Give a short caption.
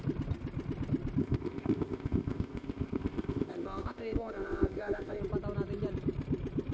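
Small engine of an outrigger fishing boat running steadily, a fast, even chug that does not change through the whole stretch.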